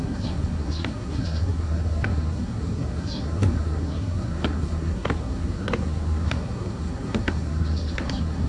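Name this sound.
car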